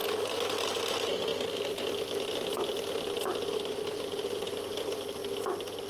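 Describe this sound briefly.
Electric food processor running, chopping boiled garlic and watercress, after a few light clicks.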